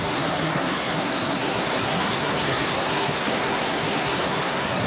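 Strongly flowing water rushing steadily, an even, unbroken noise.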